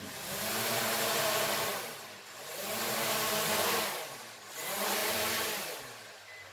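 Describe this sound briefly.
Hubsan H501S quadcopter's brushless motors and propellers whirring in flight, the pitch rising and falling in several surges as the throttle is worked.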